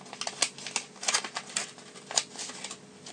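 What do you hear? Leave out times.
A sheet of origami paper rustling and crackling as it is folded and creased by hand, in irregular clusters of small crisp clicks, over a faint steady hum.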